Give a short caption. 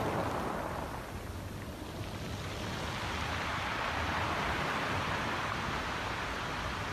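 Sea waves breaking and washing up a pebble beach.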